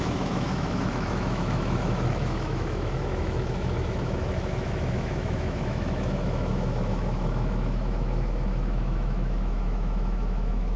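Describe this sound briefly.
Fendt 716 Vario tractor's six-cylinder diesel engine idling steadily at around 790 rpm.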